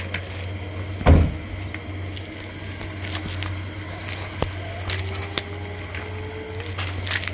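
Night insects, crickets, chirping in a steady pulsing trill, about five pulses a second, over a low steady hum. A single dull thump about a second in is the loudest sound.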